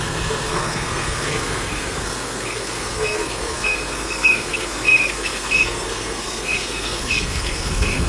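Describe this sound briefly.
Crickets and other insects chirping in the bush, a faint high chirp repeated at an even pace.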